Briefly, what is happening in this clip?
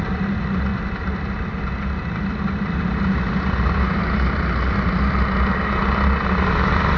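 Paramotor engine and propeller running steadily in flight.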